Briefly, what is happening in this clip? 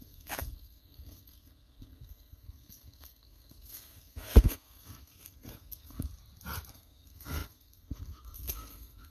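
A steady chorus of autumn insects chirping in two high bands, over close-up noises from golden retrievers on a walk: shuffling, breathing and scattered small clicks.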